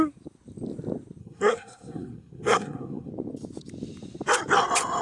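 A dog barking: a handful of short, separate barks, the last two close together near the end.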